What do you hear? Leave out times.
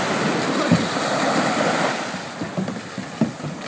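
Small waves washing up a sandy shore, with wind buffeting the microphone and a couple of short low thumps.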